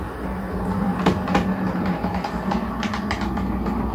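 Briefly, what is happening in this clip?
Bachmann OO gauge class 419 Motor Luggage Van model running along the track: a steady low motor hum, with irregular clicks as its wheels cross rail joints and pointwork.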